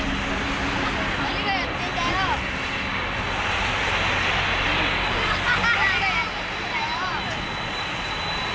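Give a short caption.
Boeing 747-400 jet engines at taxi power.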